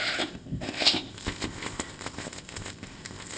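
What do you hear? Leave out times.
Wrapping of a giant surprise egg being torn open and crumpled by hand, in repeated bouts of crackling with short pauses in between.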